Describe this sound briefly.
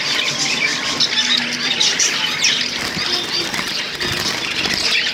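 A flock of caged Java sparrows chirping and calling over one another in a dense, continuous chatter of short high notes.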